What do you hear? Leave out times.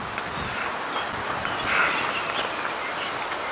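Insects chirring steadily in a high, pulsing band of bush ambience.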